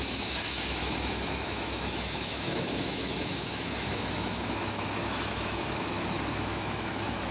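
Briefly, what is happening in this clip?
Heavy diesel truck engine idling steadily, a low rumble under a constant hiss.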